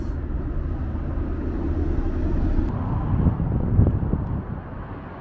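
Outdoor street ambience: a steady low traffic rumble with wind buffeting the microphone, swelling briefly with a few low thumps between about two and a half and four seconds in.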